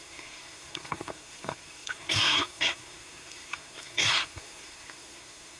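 Short, breathy puffs of a climber's hard breathing while scrambling up steep rock: two close together about two seconds in and one about four seconds in, with faint clicks and scuffs of shoes and hands on the rock between them.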